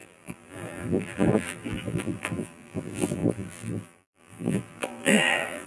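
Shoes scuffing and knocking against a concrete wall and hands slapping onto a railing during a parkour climb, a string of short sharp knocks and scrapes, with bursts of hard breathing and grunts of effort.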